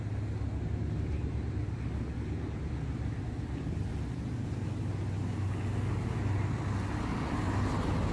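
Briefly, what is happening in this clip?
Street traffic: a steady low engine hum.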